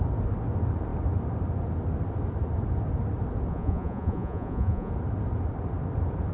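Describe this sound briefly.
Steady low rumble of a car driving, engine and tyre-on-road noise heard from inside the cabin.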